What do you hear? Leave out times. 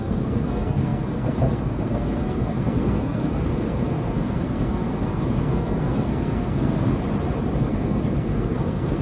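Steady road and engine noise of a car driving, heard inside the car's cabin.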